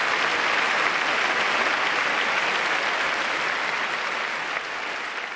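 A large audience applauding, a dense, even clapping that starts to fade away near the end.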